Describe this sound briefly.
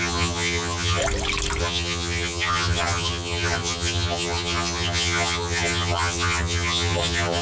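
Water running and trickling steadily, with many small drips and splashes, over a steady low hum.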